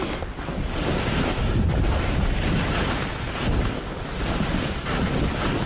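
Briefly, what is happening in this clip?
Wind rumbling over a GoPro's microphone during a downhill ski run, with skis hissing and scraping through chopped powder snow.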